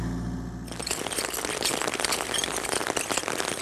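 Rain falling steadily, a dense pattering of many small drops; a low hum cuts off about a second in.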